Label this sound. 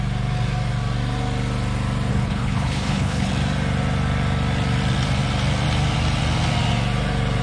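lawn mower engine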